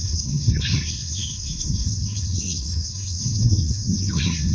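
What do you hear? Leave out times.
Insects trilling steadily in a high chorus.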